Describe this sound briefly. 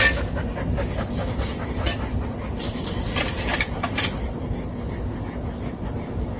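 A dog panting, in short runs of quick breaths with pauses between them.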